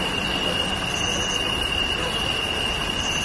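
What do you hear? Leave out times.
Night insects, crickets, trilling continuously on one high steady note.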